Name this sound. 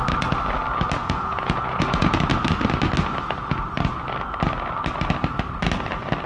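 fireworks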